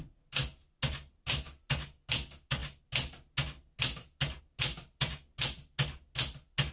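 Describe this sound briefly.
Smith-Corona Galaxie Deluxe manual portable typewriter being typed at a steady pace.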